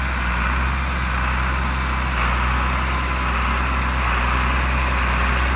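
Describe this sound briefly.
1984 John Deere 4850 MFWA tractor's turbocharged six-cylinder diesel running as the tractor is driven.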